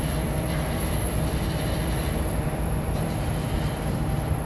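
A steady low rumble with a faint hum, with no change in level.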